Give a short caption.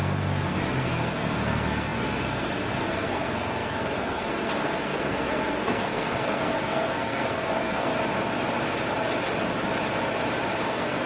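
Earth-screening plant at work: engines and a vibrating soil screen running steadily.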